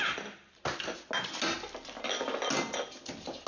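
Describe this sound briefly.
Two cats fighting on a wooden floor, with food bowls and spilled kibble clattering and knocking under them.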